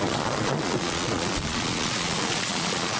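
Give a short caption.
Heavy rain pouring steadily during a thunderstorm, with thunder rumbling underneath.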